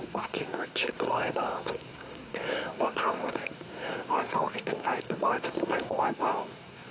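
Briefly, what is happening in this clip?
A man whispering, reading aloud in soft unvoiced phrases with short pauses and small clicks between words.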